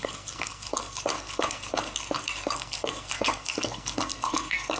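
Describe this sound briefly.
A dog eating canned dog food, meat chunks in gravy, from a ceramic bowl: wet chewing and smacking, a dense run of quick irregular clicks with a few brief lulls.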